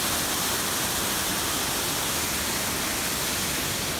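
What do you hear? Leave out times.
Water pouring over a concrete weir at a hatchery water intake: a steady, loud rush of falling white water.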